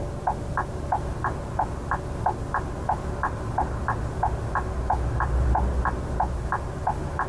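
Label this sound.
turn signal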